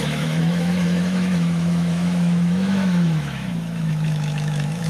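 Ferrari 458 Italia's V8 engine running steadily at low speed, with a brief rise and fall in engine pitch about two and a half seconds in.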